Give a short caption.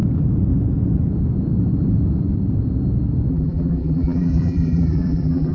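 Steady low rumble of an airliner cabin, its engine and air noise unbroken. Faint high voice-like calls rise above it a few times.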